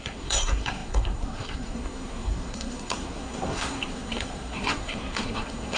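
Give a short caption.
Close-up eating sounds: a person chewing a mouthful of rice, with scattered sharp clicks from the mouth and from a metal spoon against the plate.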